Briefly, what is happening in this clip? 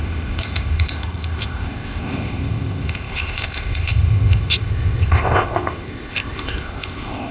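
Scattered sharp clicks and snips of tools and small RC car parts being worked by hand, over a low steady hum.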